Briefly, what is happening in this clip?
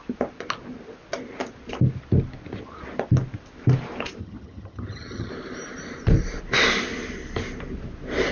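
Scattered soft knocks, taps and rustles of a person's hands moving and touching the body.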